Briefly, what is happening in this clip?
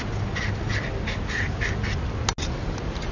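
A cleaver blade scraping the skin off a daikon radish in a run of short, irregular strokes.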